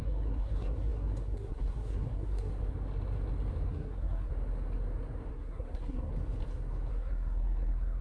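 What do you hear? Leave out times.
Steady low road rumble of a moving car, heard from inside the cabin while driving at a constant speed.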